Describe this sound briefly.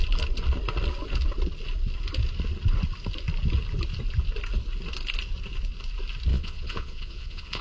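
Underwater sound from a diver's camera: a steady low rumble of water moving around the housing, with many irregular sharp clicks and crackles.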